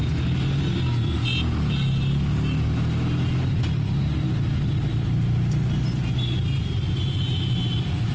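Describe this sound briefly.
Heavy city road traffic close by: a loud, steady low engine rumble, with vehicle horns tooting briefly several times.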